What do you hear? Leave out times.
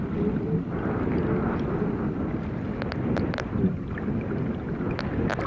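Water churned by a swimmer's strokes and kicks, heard muffled through an underwater camera.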